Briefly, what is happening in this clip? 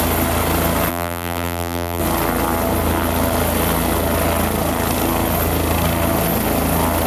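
Helicopter running on the ground with its rotor blades turning, a steady low beat of the blades under a faint high whine, even throughout.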